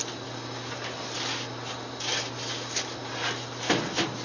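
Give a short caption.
Scattered knocks and bumps.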